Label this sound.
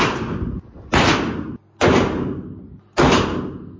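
pistol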